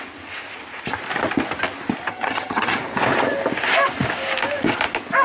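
A fur coat being pulled on and adjusted: a run of rustling and handling knocks starting about a second in, with a few short vocal sounds among them.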